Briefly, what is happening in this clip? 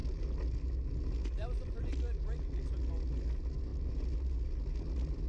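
Wind buffeting the microphone of a bicycle-mounted camera, mixed with the rumble of road-bike tyres on a rough paved path: a steady low roar.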